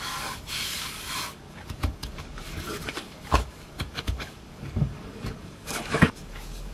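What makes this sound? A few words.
dough handling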